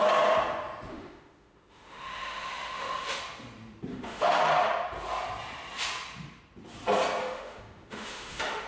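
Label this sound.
skimming blade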